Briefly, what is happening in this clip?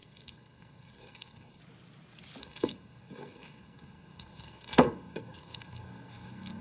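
Bare hands kneading and patting raw minced meat for a meatloaf on a plate.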